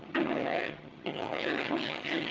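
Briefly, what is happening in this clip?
Metal spatula scraping and stirring chhana in a frying pan in irregular strokes.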